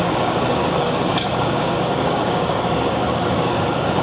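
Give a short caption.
Drill press running steadily as a small bit drills handle screw holes through a steel knife blank clamped in a drilling fixture.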